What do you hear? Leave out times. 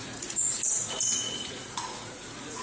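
Fencing bout: épée blades clinking and fencers' shoes squeaking on a hardwood floor, heard as a string of short, sharp sounds.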